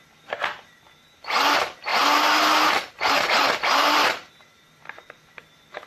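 Cordless drill motor running in about four short trigger pulls on a freshly repaired Makita BL1813G 18 V battery, a couple of clicks coming first: the battery is powering the drill again.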